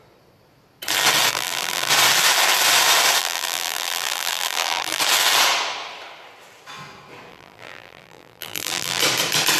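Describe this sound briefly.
MIG welding arc crackling on a steel beam in two runs.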